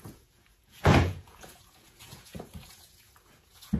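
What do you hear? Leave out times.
Gloved hands seasoning and mixing chunks of raw pork in a plastic tub.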